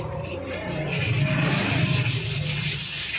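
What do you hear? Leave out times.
Sandpaper rubbed back and forth by hand over a raw sonokeling (Indonesian rosewood) slab, an ongoing scratchy rubbing.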